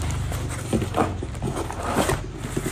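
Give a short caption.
Corrugated cardboard box being pulled open and pressed flat by hand: irregular knocks, scrapes and rustles of stiff cardboard, with a few sharper thumps.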